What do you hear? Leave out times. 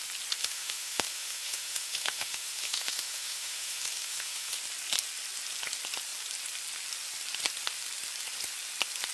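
An egg frying in a pan: a steady sizzle with frequent sharp crackles and pops.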